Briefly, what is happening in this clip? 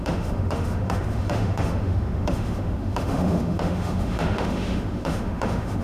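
Marker pen writing on a whiteboard.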